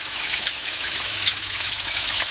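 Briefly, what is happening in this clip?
Milkfish deep-frying in hot oil in a wok: a steady, dense sizzle with fine crackling.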